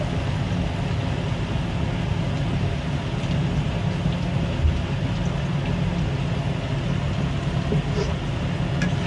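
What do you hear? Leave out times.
Masala sizzling softly in a non-stick pan while fresh cream is poured in and spread with a spatula, over a steady low hum.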